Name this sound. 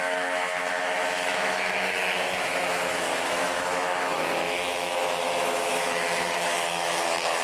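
motor scooter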